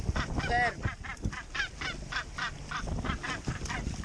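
Young northern gannet calling in a rapid series of short honks, about five a second, while it is held hooked by the foot on a fishing lure.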